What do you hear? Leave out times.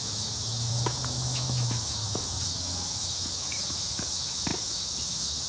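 Tennis rally on an outdoor hard court: scattered sharp ball strikes and footsteps, over a steady high-pitched chorus of insects.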